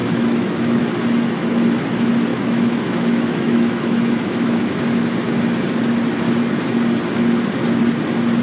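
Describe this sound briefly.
A steady mechanical hum with a faint regular pulse, over a constant rushing noise.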